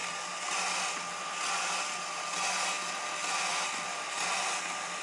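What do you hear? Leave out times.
Yarn abrasion testing machine running.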